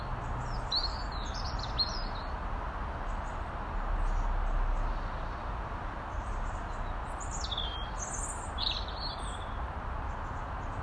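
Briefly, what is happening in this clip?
A robin singing.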